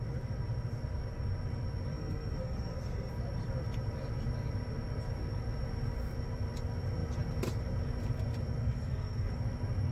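Bombardier Challenger 350's twin turbofan engines running: a steady low rumble with several steady whining tones over it. A few faint clicks come about seven and a half seconds in.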